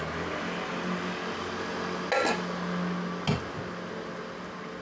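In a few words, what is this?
tapping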